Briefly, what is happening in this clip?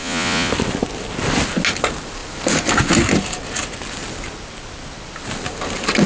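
Handling noise from gear on a wooden table: sharp clicks and knocks with short bursts of rustling as a handheld EMF meter is picked up and set back down.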